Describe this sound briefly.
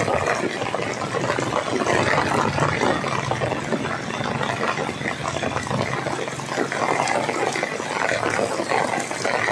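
Heavy rain pouring down, a dense steady hiss of water that swells and eases in loudness.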